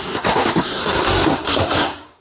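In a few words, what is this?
cordless drill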